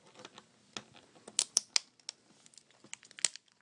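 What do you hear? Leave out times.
Fingers handling a laptop LCD panel and the adhesive tape over its ribbon cable connector: scattered small crinkles and clicks.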